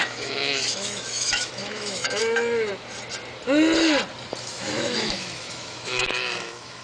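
A voice makes a string of short, wordless cries, each rising and falling in pitch, about one every half second to second. Between them come sharp clinks and scrapes of a metal spatula in a stainless steel frying pan.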